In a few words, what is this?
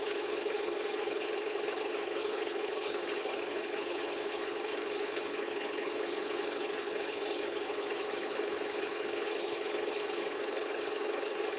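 projector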